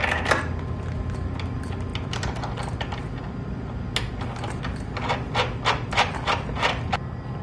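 Small metallic clicks and clinks of a nut being turned by hand onto a 3/8-inch steel bolt through a wooden beam: a few at first, more a few seconds later, then a quick run of clicks near the end.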